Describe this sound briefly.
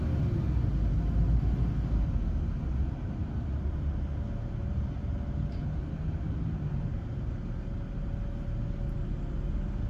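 City bus running, heard from inside the cabin: a steady engine and road rumble with a constant hum.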